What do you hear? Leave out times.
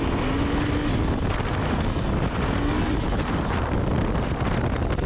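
Can-Am Renegade ATV's V-twin engine running while riding a gravel trail, with tyre and wind noise.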